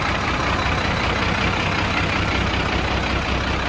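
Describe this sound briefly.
Six-cylinder diesel engine of a 1971 Chevrolet C60 truck running steadily.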